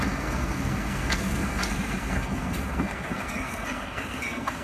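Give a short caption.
EMD GP38-2 locomotive's diesel engine rumbling past.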